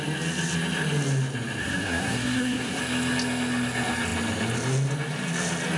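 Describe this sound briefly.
Tormach PCNC 1100 CNC mill thread milling a steel bar with a 60-degree single-form V cutter, taking a very light final skim cut under flood coolant. Its machine tones glide down and back up in pitch several times over a steady running hum.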